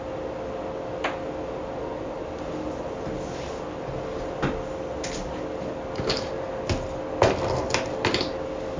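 Scattered small clicks and taps of shells and beach glass being picked up and set down, coming more often over the last few seconds, over a faint steady hum.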